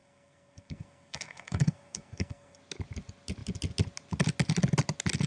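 Typing on a computer keyboard: a few scattered keystrokes, a short burst about a second in, then rapid continuous typing in the last couple of seconds.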